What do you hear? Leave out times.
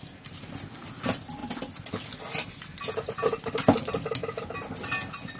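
Eating by hand from steel plates: scattered clicks and scrapes of fingers and rice against the metal.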